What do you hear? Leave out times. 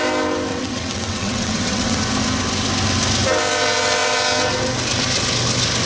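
Diesel freight locomotive rumbling past with a low engine drone.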